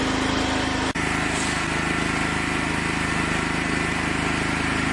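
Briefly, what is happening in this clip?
The engine of an MJH1000 hydraulic portable sawmill running steadily just after starting. Its note shifts several times.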